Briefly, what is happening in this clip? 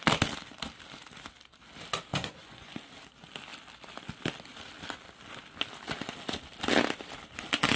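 Bubble wrap and plastic packing crinkling and rustling as hands unwrap it and cut it open with scissors.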